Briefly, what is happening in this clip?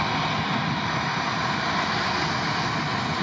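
Jet airliner's engines running loud as it passes.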